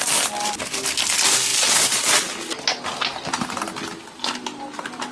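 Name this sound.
packaging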